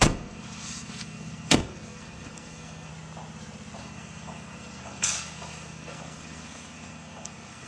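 Two doors of a Chevrolet Silverado extended-cab pickup shutting about a second and a half apart: the rear half door, then the front door. The truck's engine idles steadily underneath, and there is a softer, shorter knock about five seconds in.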